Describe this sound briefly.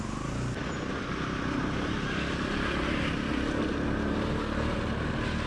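Bajaj Pulsar NS200's single-cylinder engine running steadily under way, mixed with wind and tyre noise on a rough gravel road.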